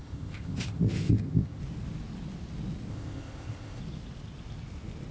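Thunder from an approaching storm: a low rumble that swells about a second in and then rolls on more quietly.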